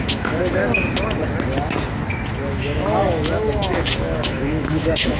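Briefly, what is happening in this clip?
Tennis balls knocking on a hard court and off strings: a few sharp single knocks.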